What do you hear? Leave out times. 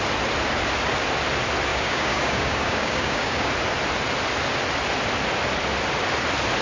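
A steady, even rushing noise with no separate events, swelling and easing slightly now and then.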